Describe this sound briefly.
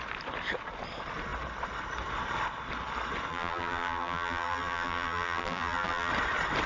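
Steady hiss of a bicycle being ridden on a wet road in the rain, with wind rumbling on the microphone and scattered faint ticks.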